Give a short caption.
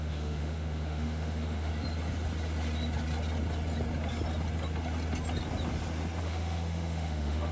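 Heavy diesel engine of earthmoving machinery running hard, its pitch rising and falling repeatedly as the revs change under load.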